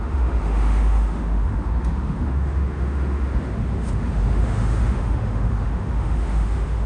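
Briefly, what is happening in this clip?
Road traffic passing on a busy street: a continuous low rumble of engines and tyres.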